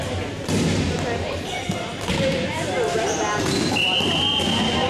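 Rubber dodgeballs thudding and bouncing on a hardwood gym floor, with a few sharp hits, over players' voices in the gym. Near the end a single high steady squeal lasts under a second.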